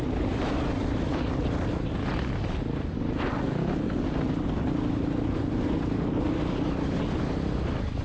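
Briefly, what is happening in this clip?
Dirt bike engine running under load while riding, its revs rising and falling with the throttle.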